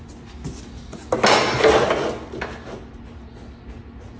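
A sharp clatter about one and a half seconds in, followed by a few lighter knocks, as a flooring plank is set into the bed of a guillotine flooring cutter.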